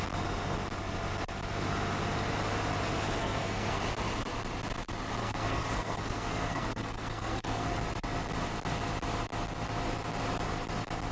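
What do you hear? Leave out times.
Honda MSX125SF's 125 cc single-cylinder four-stroke engine running steadily at an even cruising speed, heard from the rider's seat over a haze of wind and road noise.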